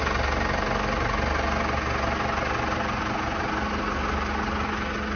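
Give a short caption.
Volvo Penta inboard marine diesel engine idling steadily just after being started, heard close up in the open engine bay.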